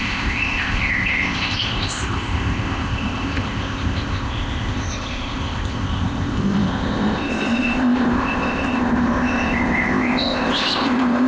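Intercity passenger train pulling slowly away under electric wires: a low rumble, with a hum that rises in pitch about six seconds in and then holds steady as the sound grows louder. Birds chirp over it.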